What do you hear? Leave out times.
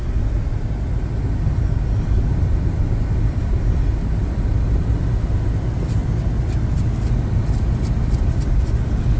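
Steady low rumble of road and wind noise inside a car moving at speed, mostly tyre noise.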